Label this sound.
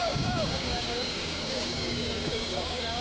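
shouting voices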